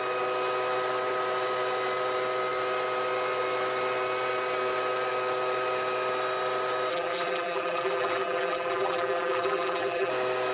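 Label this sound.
turbocharger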